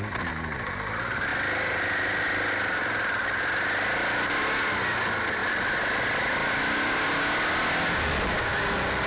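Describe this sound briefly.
Motorcycle engines idling.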